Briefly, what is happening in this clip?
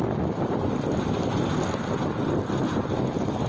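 Wind buffeting the microphone of a camera carried on a moving bicycle: a loud, steady rumbling noise with no break.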